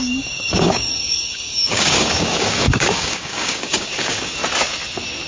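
Avocado leaves and stems rustling and brushing close by, with scattered light clicks and one sharp knock about three seconds in. A faint steady insect trill runs underneath.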